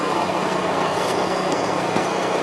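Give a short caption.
Small engine running steadily at a constant speed, with a few light knocks or clicks over it.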